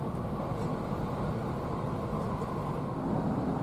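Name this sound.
train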